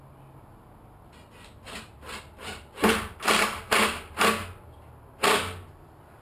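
About ten knocks on the wooden bottom of a timber door where a new trim board is being fitted: a few light taps, then four loud knocks about half a second apart and a last one a second later.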